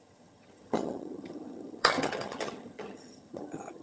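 A candlepin bowling ball hits the lane about a second in and rolls, then strikes the pins with a sharp wooden clatter about two seconds in. A few more knocks follow near the end as pins settle.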